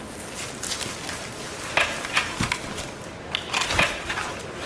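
Paper rustling as pages of document folders are turned and handled, in a few short separate rustles.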